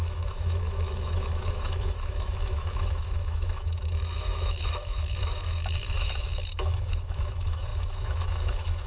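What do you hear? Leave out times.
Steady low rumble of wind and vibration on a handlebar-mounted camera as a cyclocross bike rides over a bumpy dirt and grass course, with scattered knocks and rattles as the bike hits bumps.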